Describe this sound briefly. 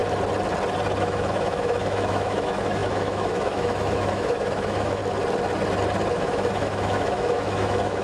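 Milling machine spindle running steadily while a two-flute slot drill cuts metal at a reduced feed rate.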